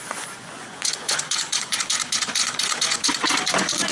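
Aerosol spray-paint can being shaken, its mixing ball rattling in fast clicks. The rattle starts about a second in and keeps going.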